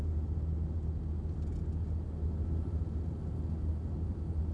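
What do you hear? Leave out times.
Diesel engine of a MAN LE280B 4x4 truck running steadily under way, a constant low drone.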